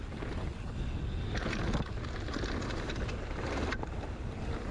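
Wind rushing over the microphone and a mountain bike's tyres rumbling over a dirt trail at speed, with frequent short rattles and clicks from the bike over bumps.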